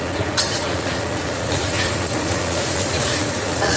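Julienned ginger and garlic sizzling in hot oil in a carbon-steel wok, stirred with a metal wok spatula, with a sharp scrape of the spatula about half a second in.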